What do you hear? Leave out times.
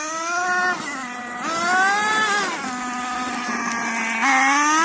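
Radio-controlled truck's small gas engine buzzing at a high pitch, revving up and easing off several times as it drives.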